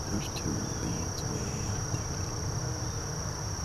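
Steady high-pitched insect chorus, one unbroken shrill note, over a low wind rumble on the microphone, with a couple of faint ticks.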